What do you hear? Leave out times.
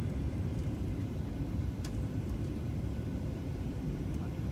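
Steady low rumble of jet engines and rushing air heard inside an airliner cabin during the descent to land.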